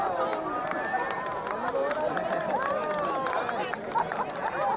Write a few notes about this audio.
Annual horse races along Karekare Beach front